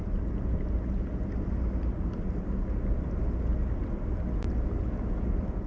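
A boat's engine running steadily, a low hum under a rushing noise of wind and water.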